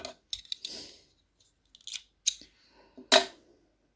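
Handling noises from working a needle, yarn and a crocheted doll head at a table: a few short clicks with a brief rustle, the loudest click just past three seconds in.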